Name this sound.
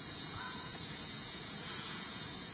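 insects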